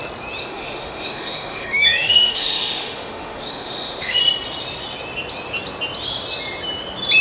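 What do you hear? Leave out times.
Birds singing.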